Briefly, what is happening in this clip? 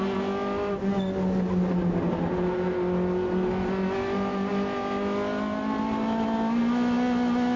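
Alfa Romeo race car's engine at racing speed, revving up through the gears with the pitch dropping sharply at each change.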